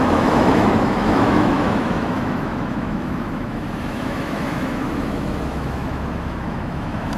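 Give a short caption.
Road traffic going by.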